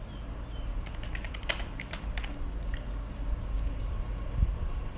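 Computer keyboard typing: a quick run of about a dozen keystrokes starting about a second in and lasting some two seconds, over a steady low hum.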